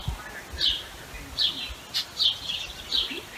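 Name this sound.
bird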